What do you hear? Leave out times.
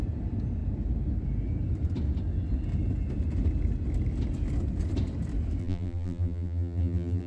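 A car driving, with a steady low rumble of road and engine noise.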